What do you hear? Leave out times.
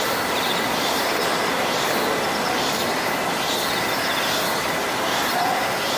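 Outdoor ambience.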